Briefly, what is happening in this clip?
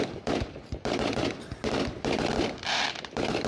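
Aerial fireworks bursting: a rapid run of sharp bangs.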